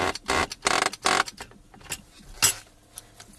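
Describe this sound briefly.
Metal handling noise as the Hilti TE 500 armature and bearing puller are worked by hand and freed from the vise: a quick run of irregular scraping, rattling strokes.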